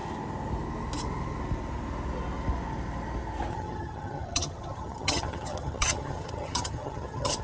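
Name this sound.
traffic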